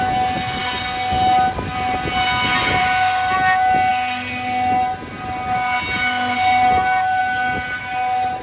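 Spindle of a Holztek D2400-CNC lock and hinge boring machine cutting into the edge of a door panel: a steady high whine over the noise of the cut, swelling and dipping in loudness.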